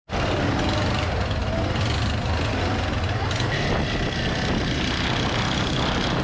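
Yamaha ATV (quad bike) engine running as it is ridden over sand dunes, with steady wind noise buffeting the microphone.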